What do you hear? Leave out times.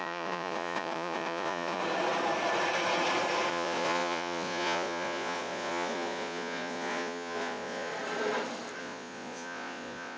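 Airbus A320neo (A320-271N, Pratt & Whitney geared turbofans) passing low overhead on approach with its gear down.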